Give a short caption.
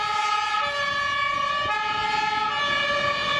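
German two-tone emergency-vehicle sirens (Martinhorn) sounding their alternating high and low notes as a column of fire-brigade vehicles approaches and passes.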